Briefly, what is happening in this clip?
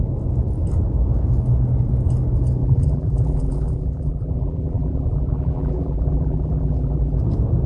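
Cabin noise of a Subaru Impreza driving on a snow-covered highway: a steady low rumble of tyres and engine, with a few faint light ticks.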